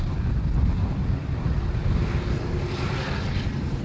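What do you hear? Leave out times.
A B-17 Flying Fortress's four Wright Cyclone nine-cylinder radial engines running as it taxis past at close range.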